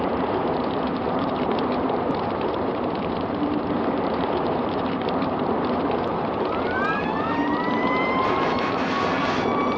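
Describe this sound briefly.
Steady, noisy roar of a large gas-field fire.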